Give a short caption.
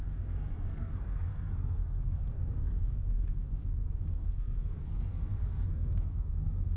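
Steady low rumble of a car driving slowly, engine and tyre noise heard from inside the car.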